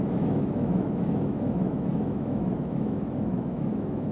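A loud, steady, deep rumble that eases off slightly toward the end.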